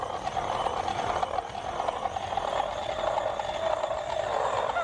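An HBX 16889 1/16-scale brushless 4WD RC truck spinning donuts on a textured steel deck plate. Its tyres scrub and chatter against the plate in a rapid, continuous rattle, with the electric motor running under it.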